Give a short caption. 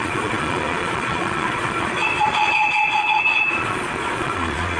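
Metal-turning lathe running as its cutting tool turns down the face of a paper plate die to reduce the depth of its dip: a steady machine noise with faint steady whines.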